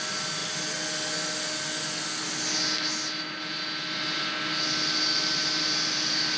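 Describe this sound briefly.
Compressed-air system running.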